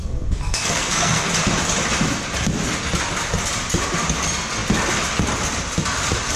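Boxing gloves thudding irregularly into a heavy punching bag, under a steady rushing noise that starts suddenly about a second in.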